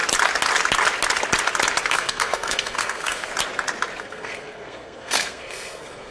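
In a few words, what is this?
applause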